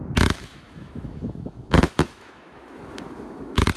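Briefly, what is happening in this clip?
A 25-shot 500-gram consumer firework cake firing.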